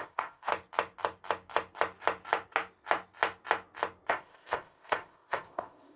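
Cleaver chopping red onion on a wooden cutting board: a steady run of sharp knocks, about five a second, that stops about five and a half seconds in.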